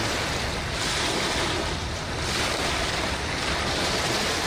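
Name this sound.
waves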